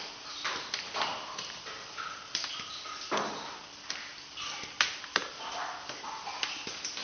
Audun-le-Tiche, France - The pit
At the bottom of the 90 meters mining pit. Some small drops are falling.